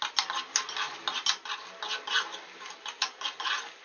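Metal spoon scraping and clinking against an aluminium karahi while stirring koftas through thick masala: a run of irregular quick scrapes and taps.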